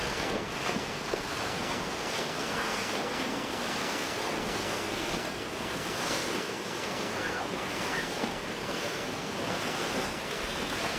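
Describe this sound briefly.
Waves and churning surf rushing through an inlet, with wind buffeting the microphone.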